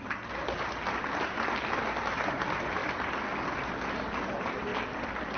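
Audience applauding, many hands clapping in a dense, steady patter that starts abruptly.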